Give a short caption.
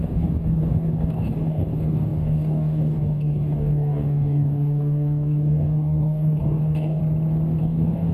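Race car engine heard from the open cockpit under throttle.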